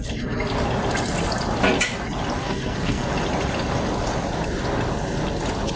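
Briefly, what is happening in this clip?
Running water, a steady splashing noise.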